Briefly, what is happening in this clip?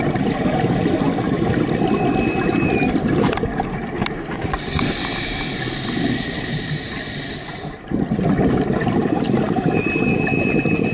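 Scuba regulator breathing underwater.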